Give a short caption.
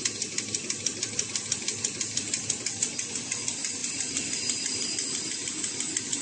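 Airlaid napkin paper making machine running at speed: a fast, even mechanical clatter over a steady machine hum.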